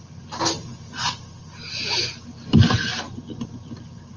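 A few soft rustles and a short hiss, then one sudden loud thump a little after halfway: handling noise from someone moving about at a computer desk.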